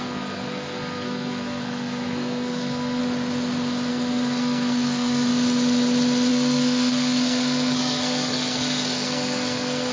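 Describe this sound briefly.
John Deere 8600i self-propelled forage harvester under load chopping whole-crop cereal, its engine and cutterhead giving one steady drone that wavers slightly in pitch over a dense rush of crop being chopped and blown. A tractor pulling the trailer alongside runs under it.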